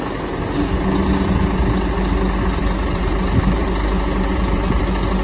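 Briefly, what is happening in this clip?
Volvo FM12 truck's diesel engine running steadily to drive the Hiab 220C crane's hydraulics as the boom extends.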